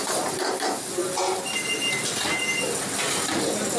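Cooking at a street-food stall: a steady hiss of frying with irregular metal knocks and scrapes of a spatula on the pan.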